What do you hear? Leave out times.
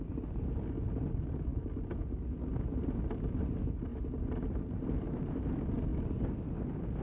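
Ice boat's runners rumbling steadily over lake ice at speed, with wind buffeting the microphone.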